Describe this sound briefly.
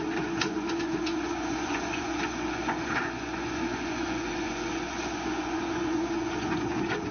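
CAT 312BL excavator's diesel engine running steadily under load.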